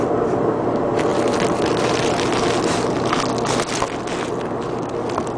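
Steady hum and rushing of an air conditioner and a fan running together, with a faint crackling through the middle and two sharp clicks, about three and a half seconds in and again near the end.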